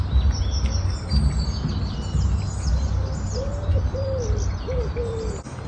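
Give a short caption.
Wild birds singing.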